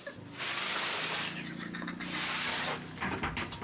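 Rustling and handling noise, two long swishing swells, as the camera is picked up and moved.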